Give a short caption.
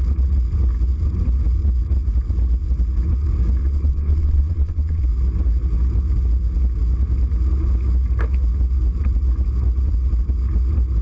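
Wind buffeting the microphone of a camera on a moving bicycle: a loud, steady low rumble, with road noise underneath.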